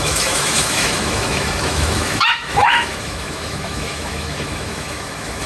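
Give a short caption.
Shih Tzu puppies barking in short sharp barks.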